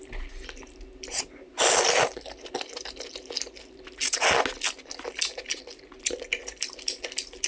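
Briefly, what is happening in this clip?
A person eating noodles from a bowl of noodle soup.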